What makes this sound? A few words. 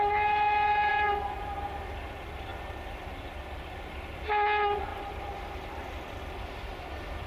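train horn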